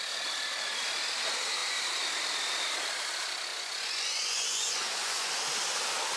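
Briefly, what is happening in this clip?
Off-road 4x4's engine running steadily under a noisy rush.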